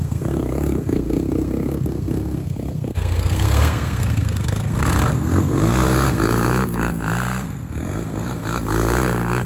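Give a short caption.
Honda 400EX ATV's single-cylinder four-stroke engine revving up and down as it is ridden through mud, with scattered knocks.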